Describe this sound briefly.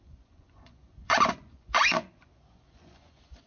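Cordless drill driving screws into the lumber of a wooden raised-bed frame, run in short trigger bursts.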